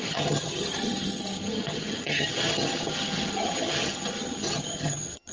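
A spatula stirring and scraping a sizzling scrambled-egg, onion and green-chilli filling in a metal pan. The spatula knocks sharply against the pan twice.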